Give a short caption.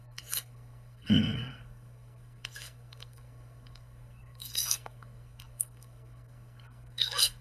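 Soft kissing sounds close to the microphone.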